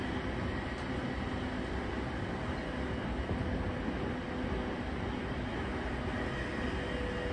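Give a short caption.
Running noise inside a JR E231-0 series electric train's motor car.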